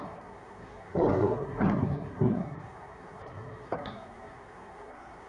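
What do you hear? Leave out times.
A few separate knocks and thumps.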